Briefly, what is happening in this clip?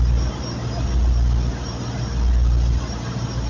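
Boat engine running steadily.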